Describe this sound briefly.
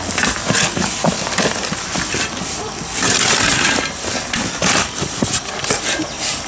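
Hand tool digging into soil: irregular scrapes and strikes.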